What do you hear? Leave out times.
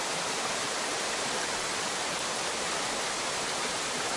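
Shallow river flowing over a stony bed: a steady, even rush of running water.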